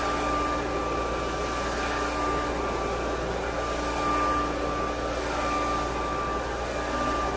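Handheld hair dryer running steadily: a constant rush of blown air with a steady high whine from its motor, during a blow-dry of a girl's hair.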